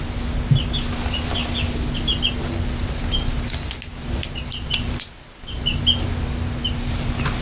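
Sharp metal clicks and snaps of a Gerber Dime multi-tool being unfolded, its spring-loaded pliers opening out, bunched about three and a half to four and a half seconds in. Faint short high chirps come and go throughout.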